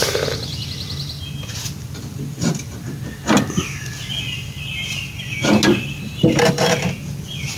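A few sharp knocks and faint clinks of hands working a new blade belt onto a riding mower's deck pulleys and guides, the loudest about five and a half and six seconds in, with birds chirping.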